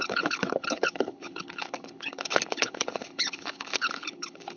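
Cardboard box and plastic packaging being torn open and rummaged through: rapid rustling and crinkling, with many sharp clicks and short squeaks.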